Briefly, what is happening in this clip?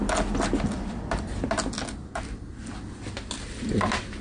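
Small screwdriver taking out the bottom-case screws of an HP 255 G3 laptop: a run of irregular sharp clicks and taps of the tool and screws on the plastic case.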